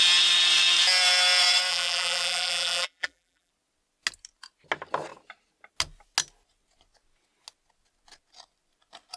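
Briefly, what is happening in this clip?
Small metal parts of an old lantern being pried off and handled.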